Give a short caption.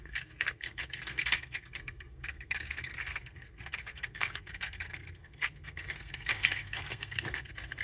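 Hard plastic parts of a Magic Square MS-02 Light of Peace transforming robot figure clicking, rattling and snapping into place as they are folded and pressed by hand, in an irregular run of small clicks.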